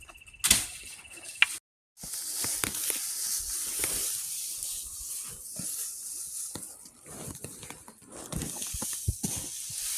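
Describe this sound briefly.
A stick beating dry bean plants piled on a tarp to thresh out the beans.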